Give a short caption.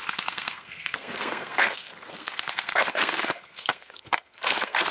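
Airsoft rifle firing on full auto.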